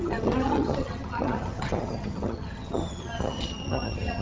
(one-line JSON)
{"title": "Düsseldorf, Heinrich Heine Allee, Kaufhof, door - düsseldorf, heinrich heine allee, kaufhof, door", "date": "2011-01-24 14:02:00", "description": "the sounding entrance door of the old kaufhof building - some passengers and shoppers passing by\nsoundmap d - social ambiences and topographic field recordings", "latitude": "51.23", "longitude": "6.78", "altitude": "46", "timezone": "Europe/Berlin"}